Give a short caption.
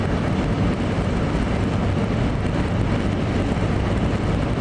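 Steady road noise of a car cruising at highway speed, heard from inside the cabin: tyre noise on wet pavement with a constant low engine hum.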